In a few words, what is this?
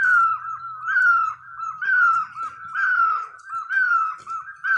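animal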